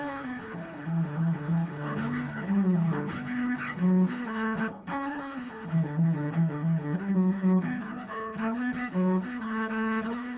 Place du Capitole, Toulouse, France - Cellist Play
Cellist Play Wirth background Sound
Worker Cleaning Facade Building, car trafic
captation : zoom h4n
France métropolitaine, France, 27 April 2021, 09:30